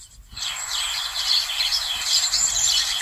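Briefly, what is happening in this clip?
A dense chorus of many small birds chirping and twittering, with a few higher calls now and then.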